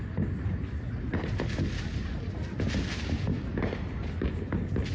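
Footsteps crunching on dry leaves and mulch, a sharp crunch about every half second, with rustling between steps.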